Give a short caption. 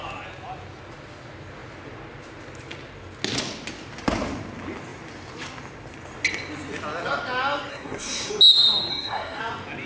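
Echoing sports-hall sound during a goalball match.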